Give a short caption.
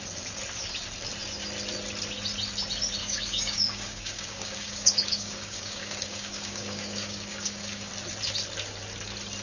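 Small garden fountain trickling water from its basin into a tub, with young European goldfinches twittering over it again and again.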